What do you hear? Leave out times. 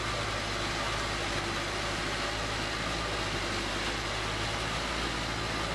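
Small wooden river ferry's engine running steadily under way, a low hum over a steady wash of noise.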